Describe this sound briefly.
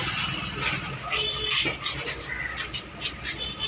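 A large fish knife chops through a horse mackerel on a wooden log block.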